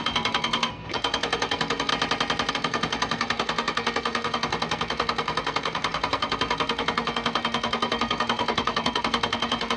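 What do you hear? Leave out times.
Hydraulic breaker on an excavator arm hammering a reinforced concrete block.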